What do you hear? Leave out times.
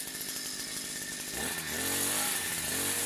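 Small two-stroke engine of an engine-powered multi-tool garden machine running steadily. It is revved up and down several times.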